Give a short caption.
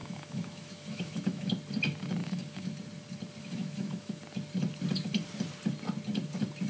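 Hamster running in a clear plastic exercise wheel.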